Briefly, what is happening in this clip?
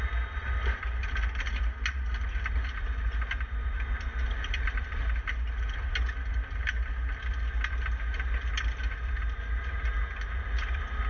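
BMW E30 318i rally car's four-cylinder engine running hard on a gravel stage, heard from inside the cabin over a heavy road rumble, with frequent sharp ticks of stones and gravel hitting the car.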